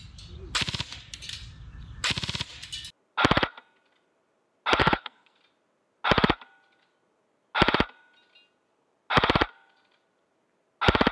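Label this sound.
airsoft gun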